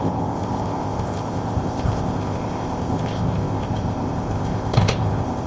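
Pierogies in a pot of water at a rolling boil, a steady faint bubbling; a wire skimmer stirs them, with a couple of faint clinks about four and a half seconds in.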